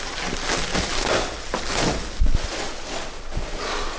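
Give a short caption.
Plastic stretch wrap being torn off a shipping box and bunched up.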